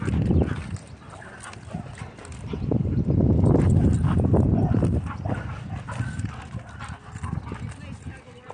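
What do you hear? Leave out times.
Dogs playing at close range.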